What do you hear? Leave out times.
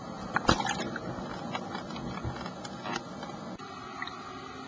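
Underwater noise picked up through a camera housing, with several short bursts of bubbling and crackle from a scuba diver's exhaled breath.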